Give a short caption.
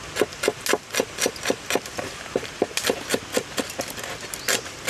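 Large kitchen knife chopping on a wooden cutting board.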